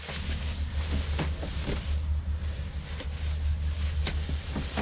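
The lever handle of a locked uPVC door being pushed and rattled by a gloved hand: several clicks and a louder rattle near the end as the door will not open. A steady low wind rumble on the microphone lies under it.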